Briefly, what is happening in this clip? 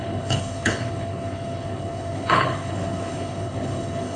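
A handful of sharp clinks from steel tumblers and a wire-mesh sieve knocking against a glass mixing bowl and each other while flour and sugar are poured in for sifting.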